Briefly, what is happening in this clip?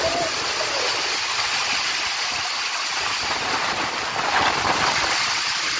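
Heavy rain pouring down on parked cars and paving: a loud, steady hiss of dense rainfall.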